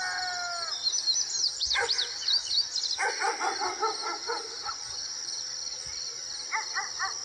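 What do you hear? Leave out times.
Outdoor ambience of birds chirping and calling over a steady high-pitched buzz, with short calls scattered throughout.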